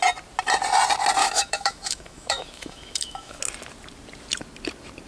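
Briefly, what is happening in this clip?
A person eating stew close to the microphone.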